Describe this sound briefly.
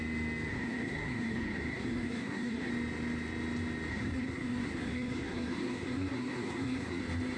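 Steiner 430 tractor engine running steadily at working speed, driving a Ventrac flail mower that is cutting through brush, with a steady high whine over the engine.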